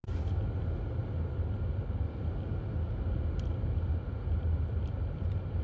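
Steady low rumble of a car driving on a snow-covered road, heard from inside the cabin: engine and tyre noise. The sound cuts out for a moment just after the start.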